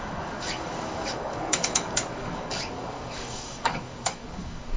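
Scattered light clicks and clinks of metal engine parts and tools being handled, with a cluster of quick clicks about two seconds in and a low rumble near the end.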